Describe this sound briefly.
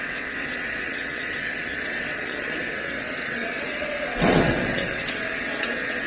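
Electric beard trimmer buzzing steadily as it trims a beard.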